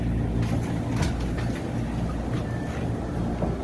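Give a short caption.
Steady low mechanical hum, like a motor or engine running, with a few faint knocks.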